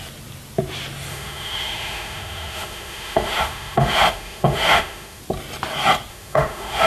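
A steel plane iron being pulled back along a strop in about five short strokes, roughly one a second in the second half, each a sharp contact tick followed by a brief scraping rub: stropping the bevel to polish the micro bevel and remove the burr.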